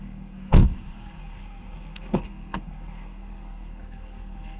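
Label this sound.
car door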